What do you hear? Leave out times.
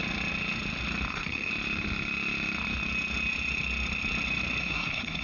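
Single-cylinder flathead racing kart engine running hard at fairly steady revs, heard from on board the kart, with an uneven low rumble of wind on the microphone underneath.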